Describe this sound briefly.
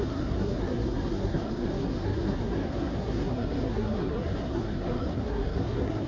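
Bajaj Pulsar NS200's single-cylinder engine running steadily at a cruise of about 60 km/h, heard from the saddle.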